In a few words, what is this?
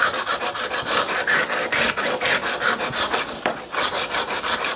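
sharpening stone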